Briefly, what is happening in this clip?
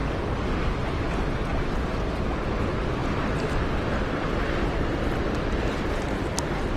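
Steady low rumble and water wash of the vehicle carrier GLOVIS SKY passing close by, with wind buffeting the microphone.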